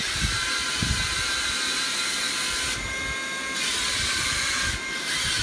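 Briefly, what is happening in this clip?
Wall-climbing RC toy car's suction fan and small electric motors whining steadily at a high pitch as it drives. The whine cuts out briefly several times.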